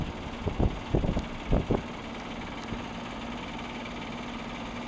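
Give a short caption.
Outdoor air-conditioner condenser units running with their three-blade fans spinning: first an old Amana, giving a steady hum with a hiss of moving air.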